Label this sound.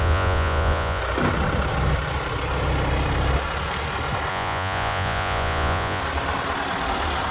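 tractor engine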